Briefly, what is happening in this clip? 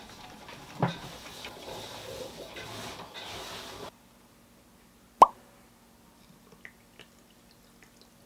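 Moritz espresso machine brewing into its glass carafe.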